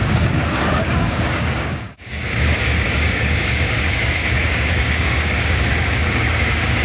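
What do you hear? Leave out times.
Diesel-hauled ballast train running, a steady low engine hum under the rushing rattle of the wagons on the rails, while ballast is dropped from the hopper wagons onto the track.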